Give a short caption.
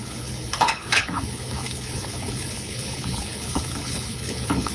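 Sliced carrots and bell pepper sizzling in hot oil in a non-stick frying pan as they are sautéed. A spatula scrapes and taps against the pan several times as they are stirred.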